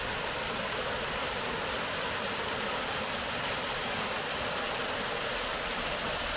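Water leaking through the gaps of an old wooden canal lock gate and splashing down into the lock chamber, a steady rush that grows a little louder toward the end. The gate no longer seals tight.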